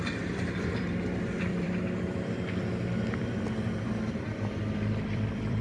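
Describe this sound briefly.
A vehicle engine running steadily, a low hum whose pitch drifts a little, with a few scattered knocks.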